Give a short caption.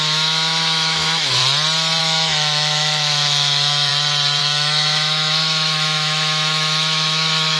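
Small chainsaw cutting into the trunk of a large sengon (albizia) tree under heavy load in a felling cut.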